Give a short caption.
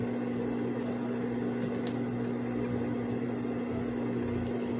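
Steady electric motor hum, as from a running fan or an idling sewing-machine motor.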